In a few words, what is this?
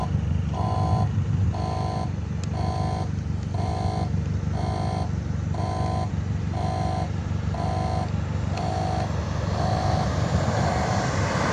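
passing train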